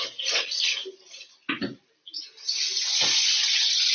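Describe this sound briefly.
Kitchenware knocking and clattering.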